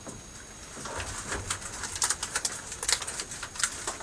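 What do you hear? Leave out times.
Hands working on the belt drive of a benchtop mill to change spindle speed: irregular clicks, taps and knocks as the belt cover and pulleys are handled and the rubber V-belts are moved.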